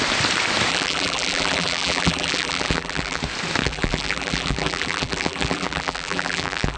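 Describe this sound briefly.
Heavy rain falling: a loud, steady, dense hiss with many separate drop hits heard through it.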